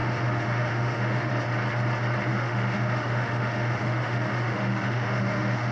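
Laguna 25-inch planer's motorized table-lift drive running steadily with a strong hum as it moves the table automatically up to a 4-inch setting; it shuts off right at the end.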